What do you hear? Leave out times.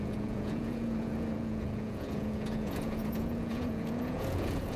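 Off-road rally car driven hard over rough grass, its engine running under the jolting knocks and rattles of the body and suspension.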